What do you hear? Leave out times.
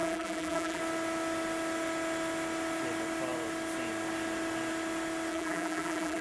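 A CNC machine's trim router and its dust-extraction vacuum starting up and running.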